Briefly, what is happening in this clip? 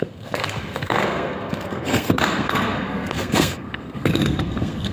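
Irregular footsteps crunching and scraping over a debris-strewn floor, with a dozen or so sharp knocks and clinks, some ringing briefly, from loose round metal parts underfoot.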